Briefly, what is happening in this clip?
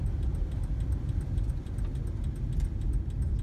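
Box truck's engine and tyres heard from inside the cab while driving: a steady low rumble, with a faint rapid ticking above it.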